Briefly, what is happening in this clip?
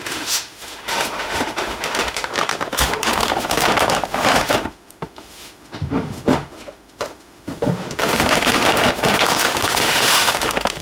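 Crinkling and rustling of a bag of dry rice as a cup of rice is measured out, in two long spells.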